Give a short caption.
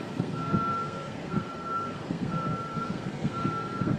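Construction equipment's warning alarm beeping steadily.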